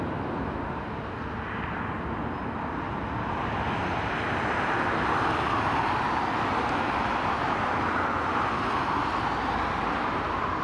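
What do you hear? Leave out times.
Rolls-Royce RB211 turbofans of a Boeing 757-300 running loudly during its landing roll just after touchdown.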